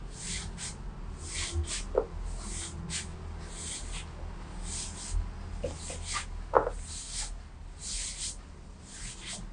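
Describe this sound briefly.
Hands rubbing rhythmically over skin or cloth in a back massage.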